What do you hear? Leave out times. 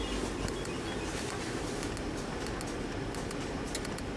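Renault car engine idling just after a cold start in hard frost, heard from inside the cabin as a steady low hum. It is dotted with light clicks as the trip-computer button is pressed through its displays.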